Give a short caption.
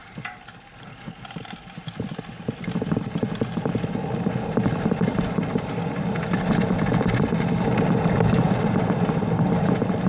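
Mountain bike tyres rolling fast over a gravel trail, with the bike rattling and knocking over bumps throughout.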